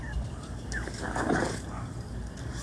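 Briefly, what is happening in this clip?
Young puppies whimpering in short, thin squeaks.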